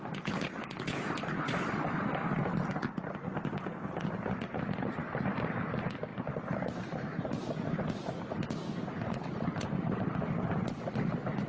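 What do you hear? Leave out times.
Heavy automatic gunfire from machine guns and automatic rifles.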